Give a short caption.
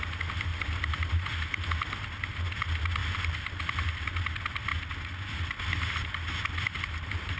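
An engine running steadily: a constant low hum with a fast, even rattle above it.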